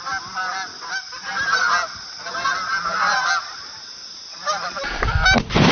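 Canada geese honking as a flock flies over, with calls coming in overlapping bursts and a short lull partway through. Near the end a loud sharp crack cuts in, followed by loud rushing noise.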